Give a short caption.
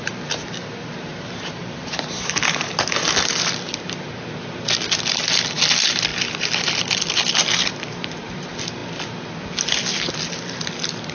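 Cardboard box and plastic wrap being handled.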